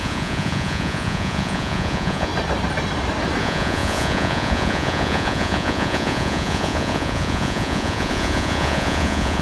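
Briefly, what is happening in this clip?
Freight train of tank cars and gondolas rolling past close by.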